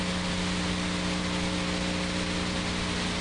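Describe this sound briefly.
Steady electrical hum under a constant hiss, with nothing else happening: the background noise of a silent stretch of old footage.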